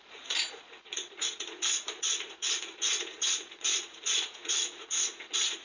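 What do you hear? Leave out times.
Hand socket ratchet clicking as it tightens intake manifold bolts on a Dodge 318/360 V8. A few scattered clicks come first.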